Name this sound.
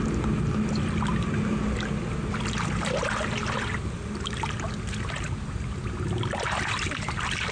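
water splashing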